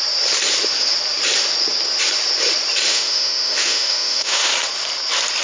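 Footsteps crunching through dry vegetation at a walking pace, a little under one step a second, over a steady high-pitched insect drone that drops out about four seconds in and comes back near the end.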